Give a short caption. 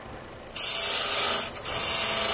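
Gouge cutting a spinning mesquite goblet blank on a wood lathe: a steady rasping hiss as shavings come off.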